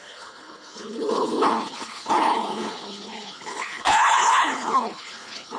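Small dog growling at a person's hand and arm in repeated bursts that start about half a second in, with a sudden sharp bark about three and a half seconds in, the loudest sound.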